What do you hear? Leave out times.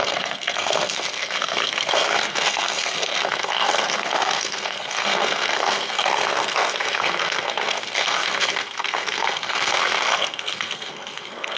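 Shredder crunching through salad vegetables: a dense, unbroken run of snapping and crackling that swells and eases in surges.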